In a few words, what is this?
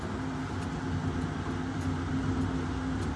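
cat wheel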